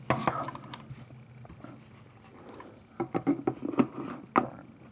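Reinforced-fiberglass VEPR-12 shotgun magazines being handled and laid side by side on carpet. A sharp click at the start, then light knocks and rustling, with a quick run of knocks about three to four and a half seconds in.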